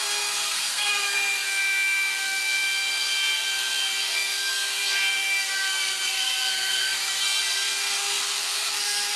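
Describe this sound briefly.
DeWalt handheld router running steadily, its spinning bit cutting into a high-density polyethylene board: a continuous motor whine over the hiss of plastic being chipped away, with small dips in pitch as the cut loads the motor.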